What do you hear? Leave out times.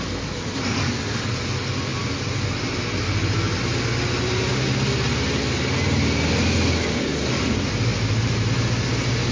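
Mercedes-Benz OM 924 LA four-cylinder inline diesel engine of an OF-1722M city bus running under load.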